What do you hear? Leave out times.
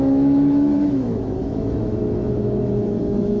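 Yamaha R15's single-cylinder engine running through an aftermarket exhaust fitted to make it sound like a four-cylinder, accelerating through the gears while riding.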